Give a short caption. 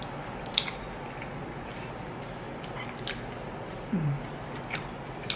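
A person chewing food close to the microphone, with scattered sharp wet mouth clicks and smacks.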